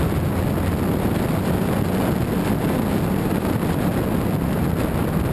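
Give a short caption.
Steady wind noise on the microphone of a camera riding on a moving motorcycle, with the motorcycle's engine running underneath.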